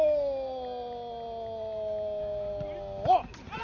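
A football commentator's goal cry: one long held 'ohhh', slowly sinking in pitch for about three seconds, then a short 'oh' near the end.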